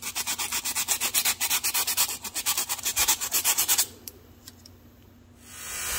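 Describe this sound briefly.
Rubbing and polishing on the polished head of a 1961 MacGregor Tommy Armour AT2 8-iron.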